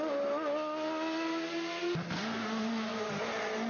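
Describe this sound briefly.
Loud racing car engines at high revs, their pitch climbing and dropping over and over as drivers change gear and lift for a bend, with tyre squeal. Several cars pass in turn.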